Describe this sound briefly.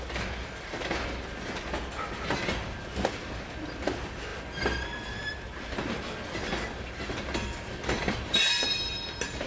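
Freight train cars rolling past at steady speed, wheels clicking over rail joints over a constant low rumble.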